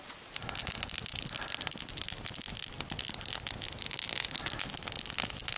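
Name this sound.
campfire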